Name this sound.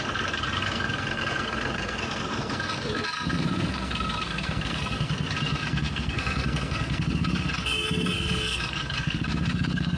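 engine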